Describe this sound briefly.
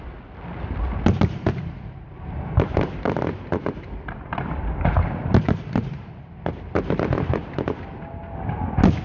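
Aerial fireworks shells bursting in quick succession at a large display: many sharp bangs with a continuous din between them, with no pause.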